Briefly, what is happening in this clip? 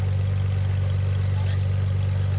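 Modified off-road 4x4's engine running steadily at low revs with no revving, a strong low hum, as the vehicle crawls down a muddy slope.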